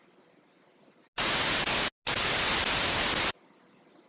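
Two loud bursts of static white noise, edited into the soundtrack: a short burst about one and a half seconds in, a brief drop to dead silence, then a longer burst of over a second that cuts off suddenly.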